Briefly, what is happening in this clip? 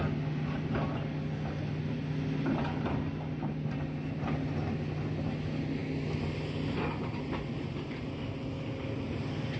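Tracked hydraulic excavator's diesel engine running steadily up close.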